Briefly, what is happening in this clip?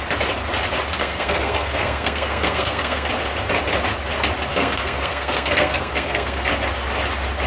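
A spatula stirring spaghetti into sauce in a wok, giving scattered clicks and scrapes, with birds calling in the background.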